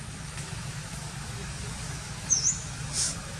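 A steady low rumble of outdoor background noise. One short, high chirp comes about two seconds in, and a brief hiss follows just after.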